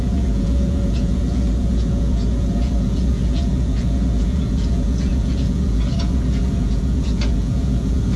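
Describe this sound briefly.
A boat motor runs steadily with a low rumble and a few steady tones over it. Scattered light clicks and rattles come from the net gear as the salmon net and its float line come aboard over the roller.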